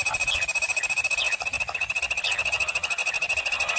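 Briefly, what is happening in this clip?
Animal calls.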